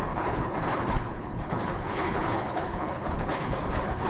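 Nitro, a Bolliger & Mabillard steel hyper coaster, with its train climbing the chain lift hill. It makes a steady, rapid rattling clatter of the lift chain and wheels on the track.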